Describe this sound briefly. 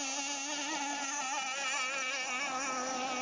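Zenoah two-stroke gas engine of an RC hydroplane running flat out on the water: a steady high-pitched buzz whose pitch wobbles slightly.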